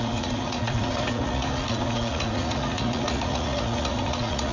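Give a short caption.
Electric stand mixer running steadily with its dough hook kneading a stiff sweet bread dough, giving a constant motor hum with frequent light ticks and knocks. The dough is being kneaded to develop its gluten.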